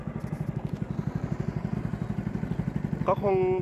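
A small boat's engine running steadily under way, with a rapid, even low beat.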